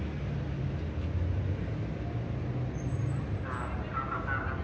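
City street traffic, with a vehicle engine running steadily close by. Voices of passersby come in briefly about four seconds in.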